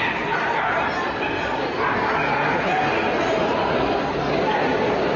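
A dog barking amid the chatter of a crowd in a large indoor hall.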